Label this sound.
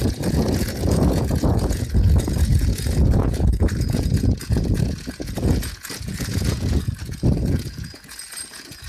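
bicycle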